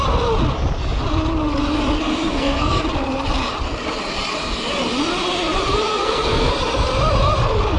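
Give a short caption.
Electric motocross bike (Cake Kalk OR) ridden hard on a dirt trail. The electric motor's whine climbs and falls in pitch as the throttle is worked, over a steady rush of wind and tyre noise, with knocks and rattles from the bumps.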